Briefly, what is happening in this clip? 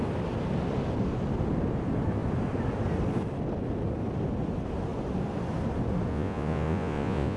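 Baltic Sea surf breaking and washing up a sandy beach.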